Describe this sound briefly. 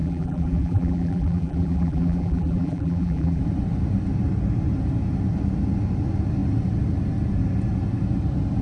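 Steady cabin roar of a Boeing 777-200ER's Rolls-Royce Trent 800 engines and rushing airflow on final approach, heard from a window seat over the wing. It is a loud, even, low rumble.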